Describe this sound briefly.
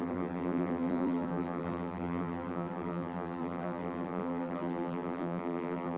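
Steady outdoor background hum like distant traffic, with faint short high chirps scattered through it.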